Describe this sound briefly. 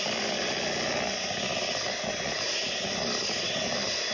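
Electric hand mixer running steadily, its beaters whisking a yogurt mixture in a bowl.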